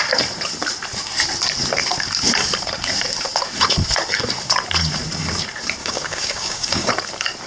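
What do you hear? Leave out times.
Foal's mouth smacking, licking and clicking irregularly as it works a dose of Pepto-Bismol around its tongue and lips.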